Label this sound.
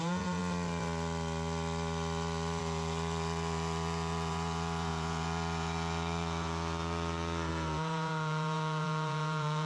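chainsaw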